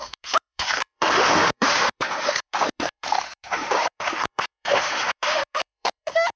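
A dog splashing into shallow lake water and wading through it, loudest about half a second in; the sound cuts in and out repeatedly.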